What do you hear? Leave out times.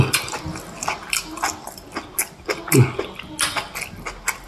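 Close-up wet chewing and lip smacking of a man eating soup-coated meat by hand: many short sharp mouth clicks with a few louder bites.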